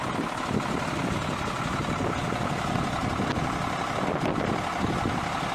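Peterbilt 379 semi tractor's Cummins ISM 10.8-litre inline-six diesel idling steadily, with wind buffeting the microphone near the end.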